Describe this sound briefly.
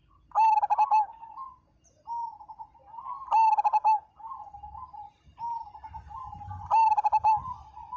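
Zebra dove (perkutut) cooing.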